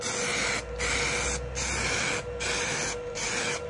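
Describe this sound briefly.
Cobra high-pressure aerosol can of matte clear coat spraying in a quick run of short hissing bursts, about a dozen, as a lacquer coat is laid on.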